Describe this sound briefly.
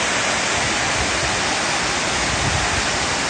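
A tall waterfall spilling in many thin cascades down a mossy rock face: a steady, even rush of falling water. A few soft low thumps come through it.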